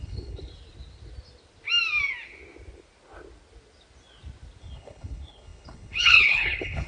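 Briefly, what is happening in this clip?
Bird of prey calling: two loud, drawn-out calls that slur downward in pitch.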